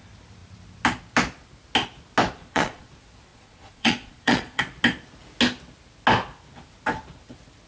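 Small hammer tapping tacks in two runs of light, sharp strikes: five taps, a pause of about a second, then seven more.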